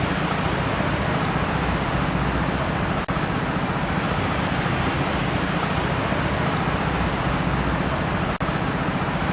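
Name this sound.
ambient noise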